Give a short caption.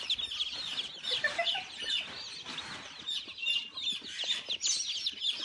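A crate full of yellow chicks peeping.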